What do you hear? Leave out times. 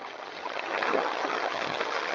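Wind buffeting the microphone and water rushing and splashing along the hull of a sailing kayak running fast before the wind through choppy waves, swelling and easing in surges.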